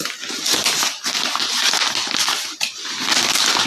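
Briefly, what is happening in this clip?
Clear plastic clothing packet crinkling and rustling irregularly as it is opened by hand and a folded linen suit is pulled out of it.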